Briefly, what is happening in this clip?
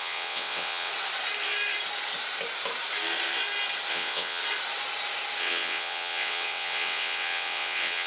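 Handheld rotary carving tool running at speed, its bit grinding into the wood of a carved sculpture: a steady high whine over a continuous grinding hiss.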